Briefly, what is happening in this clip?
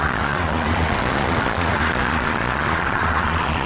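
Road traffic on a city street.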